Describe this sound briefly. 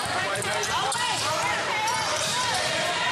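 Basketball bouncing on a hardwood gym floor and sneakers squeaking as players run, mixed with the voices of players and spectators, echoing in a large hall.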